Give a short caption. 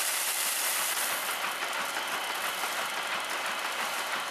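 An old grain threshing machine running.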